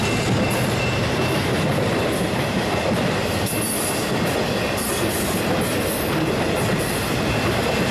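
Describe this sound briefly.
Intermodal freight train of trailer flatcars and double-stack container cars rolling past close by: a steady, loud rolling noise of steel wheels on rail, with scattered clicks and a faint thin high tone from the wheels.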